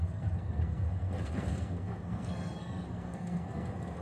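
Tram running, heard from inside the car: a steady low rumble of the wheels and motors on the rails. About one and a half seconds in there is a brief hiss, and at around two and a half seconds a short high-pitched squeal.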